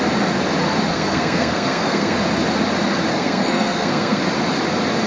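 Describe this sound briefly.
Steady, even drone of a parked airliner's cabin ventilation and nearby running machinery, heard from inside the cabin, with a faint steady high whine.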